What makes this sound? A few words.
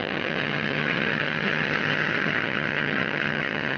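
jet engine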